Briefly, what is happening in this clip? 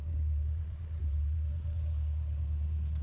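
Wind rumble on the microphone of a camera carried on a moving bicycle, mixed with tyre noise on asphalt: a loud, steady low rumble.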